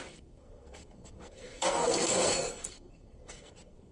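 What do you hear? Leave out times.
Steel steering parts being handled and fitted on a mower frame: irregular metal clanks, clinks and knocks, with a few louder, longer scrapes spread through.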